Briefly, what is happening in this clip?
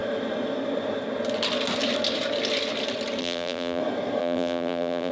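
Water running and bubbling steadily in a large cast-iron kazan cooking pot.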